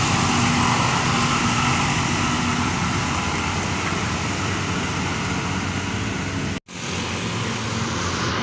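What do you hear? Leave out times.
Old heavy diesel trucks labouring past on an uphill road, their engines running steadily under load.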